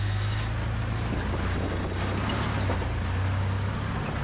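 Toyota Land Cruiser FZJ80's inline-six engine running low and steady as the truck crawls over slickrock, heard from underneath the vehicle.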